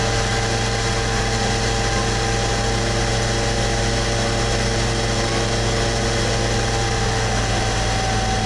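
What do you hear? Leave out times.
Steady low electrical hum with an even hiss, the background noise of the recording, with a few faint steady tones running through it.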